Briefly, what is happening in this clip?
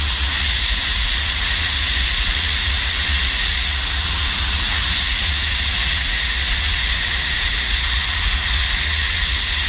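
Steady rush of wind and road noise from a touring motorcycle under way at road speed, with heavy low wind buffeting on the microphone.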